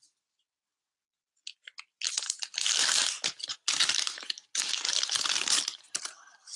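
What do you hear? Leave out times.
A sticker packet being torn open and its wrapper crinkled by hand.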